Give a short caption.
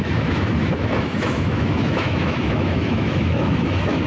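Passenger train coaches running at speed: a steady loud rumble of wheels on the rails with a clickety-clack of rail joints, heard from an open coach doorway.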